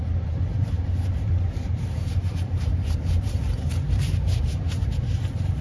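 Cloth rag rubbing over a pistol slide: a quick run of soft wiping strokes as excess carbon cleaner is wiped off, over a steady low hum.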